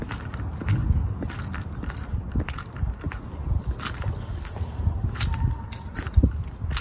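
Footsteps on brick block paving: irregular short clicks and scuffs over a low rumble.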